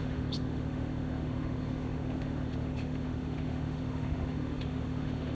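A steady low hum, with faint chirps of small birds now and then.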